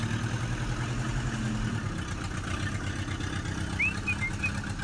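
Tractor engine running steadily at idle, with a few short high bird chirps about four seconds in.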